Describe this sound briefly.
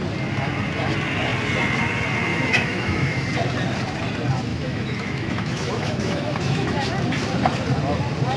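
People's voices talking, over a steady low hum, with a few brief sharp clicks.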